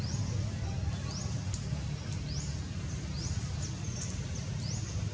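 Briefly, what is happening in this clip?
Outdoor forest ambience.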